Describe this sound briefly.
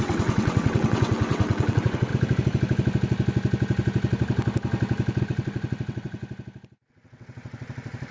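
Small engine of a ride-on 7.5-inch-gauge model diesel switcher locomotive running with an even, rapid pulse as the train rolls along the track.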